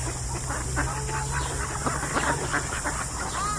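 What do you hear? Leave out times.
A flock of birds calling in a dense, continuous chorus of short overlapping calls.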